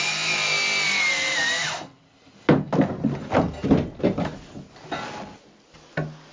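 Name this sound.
circular saw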